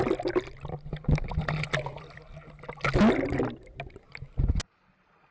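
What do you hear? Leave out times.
Pool water sloshing and gurgling around an action camera held at the surface, with loud irregular splashes.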